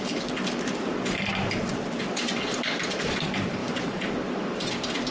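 Budgies scratching and clicking on window blinds: a quiet patter of small clicks from feet and beaks, in a few busy flurries, with one louder tap about three seconds in.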